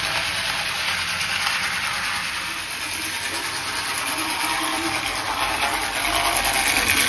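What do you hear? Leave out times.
Toy model trains running on plastic track.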